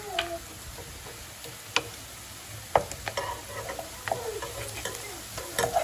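Wooden spatula stirring and scraping chopped onion around a nonstick frying pan, over a low sizzle of the onion frying in oil. A few sharp clicks and knocks of utensils against the pan break in, with the loudest near the end.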